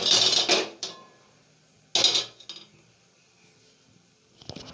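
A nonstick kadai handled on a gas stove: two bursts of scraping noise in the first half, then a short clatter of knocks near the end.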